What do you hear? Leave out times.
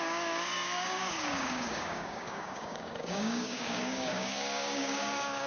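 Group F rally cars' engines at full throttle on gravel stages, one car after another: the engine pitch climbs through each gear, drops at the shifts, and falls away as the driver lifts for the corners, with tyres scrabbling on the gravel.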